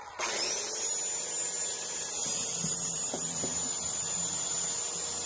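Electric circular saw starting about half a second in, spinning up quickly and then running steadily at speed with a high whine while its blade cuts into a plastic tub lid.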